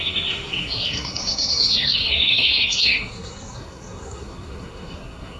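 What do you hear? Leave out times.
A songbird singing.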